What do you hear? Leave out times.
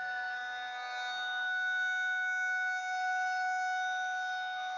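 Federal Signal 2001 electromechanical outdoor warning siren sounding a steady, single-pitch alert tone at full speed during a monthly test. The horn rotates, so the tone swells and fades slowly as it turns toward and away from the listener.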